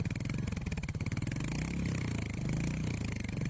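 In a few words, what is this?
motorcycle exhaust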